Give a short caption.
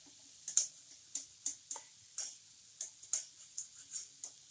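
A wire-mesh skimmer (jhara) clinks and scrapes against a metal kadai in many irregular sharp clicks as fried shakarpara are scooped out of hot oil and drained. Under the clicks the oil sizzles faintly and steadily.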